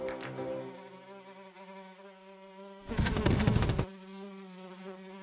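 A fly buzzing in a steady, even drone. About halfway through, a loud rough burst lasting about a second cuts in over the buzz.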